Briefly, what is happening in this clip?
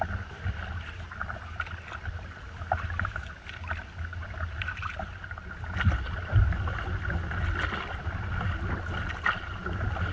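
Paddling on a river: irregular paddle strokes and small splashes, with water lapping at the nose of a paddleboard, over a low steady rumble.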